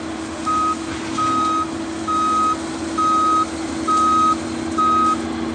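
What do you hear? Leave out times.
John Deere 333G compact track loader running steadily with its mulcher attachment, a continuous machine hum. Its backup alarm beeps while it reverses, in three runs.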